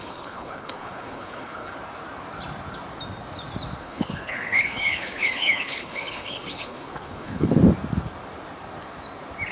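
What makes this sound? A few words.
magpie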